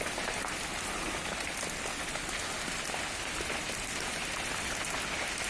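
Large fire burning through cut vegetation on a slash-and-burn field: a steady hiss with many small, irregular crackles and pops.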